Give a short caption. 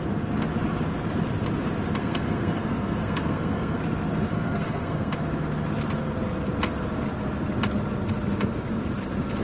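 Vehicle on the move, with steady engine hum and road noise and many light ticks and rattles.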